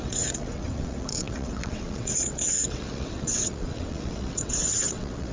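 Spinning reel being wound in short spurts: about seven brief whirs of the gears and line with pauses between, a stop-and-go retrieve of a soft lure.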